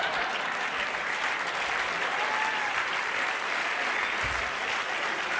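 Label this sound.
audience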